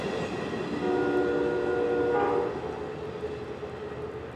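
A receding Amtrak passenger train: the rumble of its wheels fades as it pulls away. About a second in, the locomotive's multi-chime air horn sounds one blast of about a second and a half, distant. A fainter steady horn tone follows to the end.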